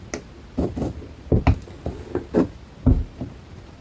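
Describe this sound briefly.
Scattered short clicks and taps of a jumper wire's leads being pressed into a solderless breadboard's contact holes.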